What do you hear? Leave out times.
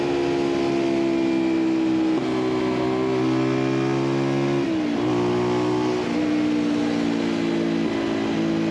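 Zontes U1 125 single-cylinder engine running through an aftermarket Turbokit GP H3 exhaust while being ridden on the road. The pitch rises and falls with the throttle and drops sharply several times.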